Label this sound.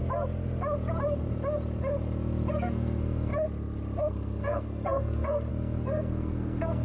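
beagle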